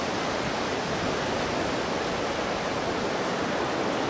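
Steady, even rush of ocean surf breaking on the beach.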